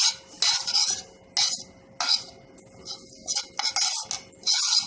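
A spoon scraping and tapping powdered spices off a ceramic plate into a steel mixer-grinder jar: an irregular series of short clinks and scrapes.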